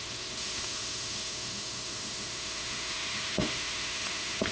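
Baking soda and vinegar fizzing as the foam bubbles over, a steady high hiss. Two small clicks come near the end, and then the sound cuts off suddenly.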